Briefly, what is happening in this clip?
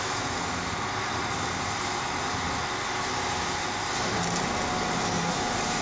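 Two-roll rubber mill running while mixing silicone.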